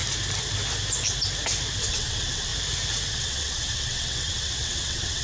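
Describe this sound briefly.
Steady, high insect drone.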